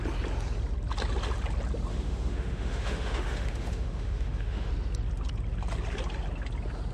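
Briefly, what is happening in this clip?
Steady wash of river water and wind over a constant low rumble, with a few faint scattered knocks.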